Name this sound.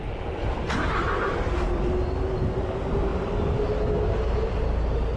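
traffic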